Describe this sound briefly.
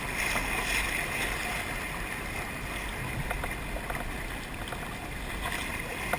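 Steady rush of shallow river water flowing around a kayak hull, with a few faint knocks from the kayak paddle.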